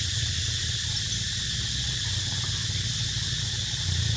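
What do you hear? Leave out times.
Steady insect chorus, a dense high-pitched buzz that holds level throughout, with a low rumble underneath.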